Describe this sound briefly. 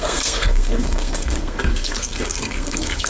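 Bare fingers kneading rice into chicken curry gravy on a plate: a steady run of small wet clicks and squishes.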